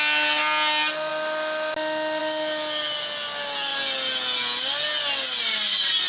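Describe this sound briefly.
Combination woodworking machine cutting a wooden board on its jointer and table saw, with a high cutting noise over the motor's hum. The hum drops in pitch each time a cut loads the motor and rises again as it frees up.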